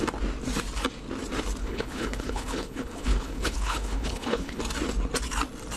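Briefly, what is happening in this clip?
Close-miked crunching of freezer frost: a metal spoon scooping through a tub of fluffy frost and mouthfuls of it being chewed. It is a dense, continuous run of crisp crunches and crackles with many short squeaks.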